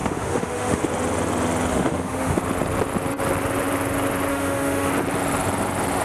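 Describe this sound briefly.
Powered parachute's engine and propeller running steadily in flight.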